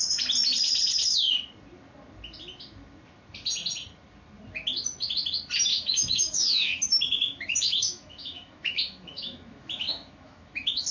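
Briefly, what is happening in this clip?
European goldfinch singing.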